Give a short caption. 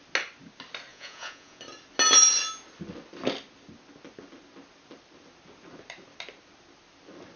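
Metal tire levers clinking and knocking against an electric scooter's wheel rim while a solid rubber tire is pried onto it, in irregular sharp clicks.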